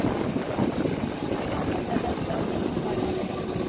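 Steady wind buffeting the microphone over the low rumble of breaking ocean surf.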